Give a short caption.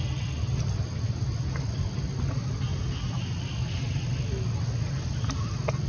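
Outdoor insect ambience: a steady high-pitched insect drone.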